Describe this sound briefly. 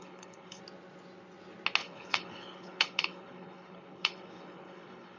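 Laptop keys being pressed.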